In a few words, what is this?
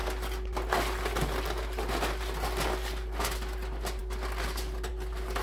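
aluminium foil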